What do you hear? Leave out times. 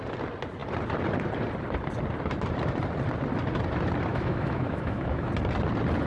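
Fireworks display in full barrage: many shells bursting at once, a dense, continuous rumble of booms and crackle with sharp bangs all through.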